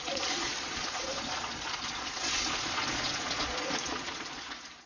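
Floured fish fillets frying in hot oil in a pan, a faint steady sizzle.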